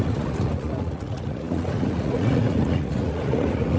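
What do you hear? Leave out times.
Engine and road noise heard from inside a moving vehicle.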